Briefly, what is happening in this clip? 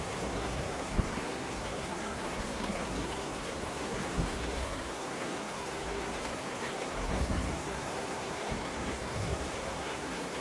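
Heavy rain falling steadily.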